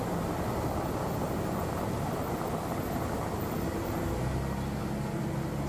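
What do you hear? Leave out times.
Truck-mounted slurry seal machine running loud and steady: engine and mixing machinery.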